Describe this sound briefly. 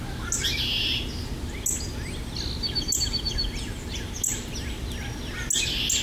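Small songbirds calling around a backyard seed feeder.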